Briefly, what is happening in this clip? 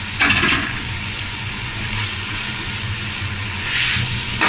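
Shredded cabbage and capsicum sizzling in a hot aluminium pot of masala while a spoon stirs them, over a steady low hum.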